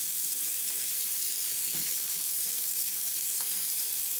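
Kitchen faucet running, its stream pouring into a stainless steel sink and over a puppy being washed: a steady splashing hiss with a few faint knocks.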